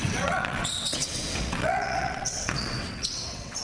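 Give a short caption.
A basketball game on a hardwood gym floor: the ball bounces with repeated thuds while players call out to each other, all echoing in the large hall.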